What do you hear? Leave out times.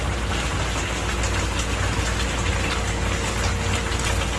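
Red-wine and tomato braising liquid around beef short ribs bubbling hard in a metal roasting tray on gas burners: a steady crackling hiss over a low rumble, with a faint steady hum.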